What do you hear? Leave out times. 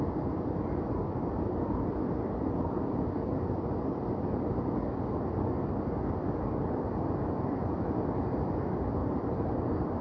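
Steady low hum of city traffic and urban noise, continuous and even, with no distinct events standing out.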